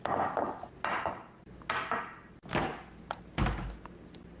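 A dozen or so sharp knocks and clunks at irregular intervals: kitchen items and ingredient containers, such as a plastic vinegar jug, being handled and set down on a granite countertop.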